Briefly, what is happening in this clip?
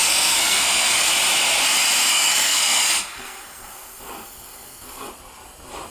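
Three-cylinder steam locomotive LNER Peppercorn A1 60163 Tornado pulling away.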